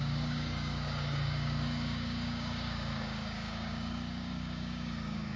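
ATV (quad bike) engine running under load as it climbs a muddy dirt track, its note fairly steady and slowly fading as it pulls away.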